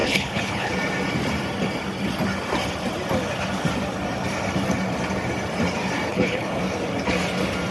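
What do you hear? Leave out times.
Passenger coaches of a Pakistan Railways express rolling past close by, a steady rumble of steel wheels on the rails with occasional clacks as wheels cross rail joints.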